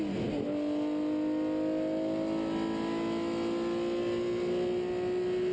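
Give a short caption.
BMW M1 Procar's M88/1 straight-six racing engine heard from inside the cockpit under hard acceleration, its note climbing through the revs.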